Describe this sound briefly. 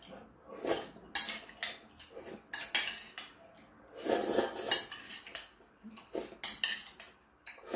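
Slurping kalguksu noodles and broth from a ceramic bowl in repeated short bursts, with metal utensils now and then clinking against the bowl.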